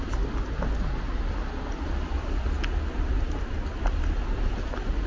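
Steady low rumble of city street noise, with a few faint clicks.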